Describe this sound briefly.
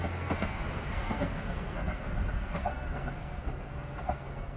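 A diesel railcar passes.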